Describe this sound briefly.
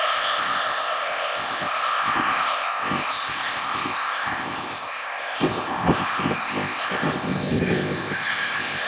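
Diesel engine of a John Deere eight-tyred articulated four-wheel-drive tractor running steadily under load, pulling an air seeder through the paddock, with an uneven low rumble underneath.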